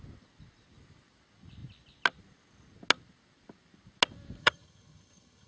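Wind rumbling unevenly on the camera's microphone, with several sharp clicks of the camera being handled.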